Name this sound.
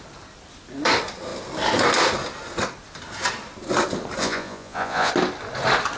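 tools and parts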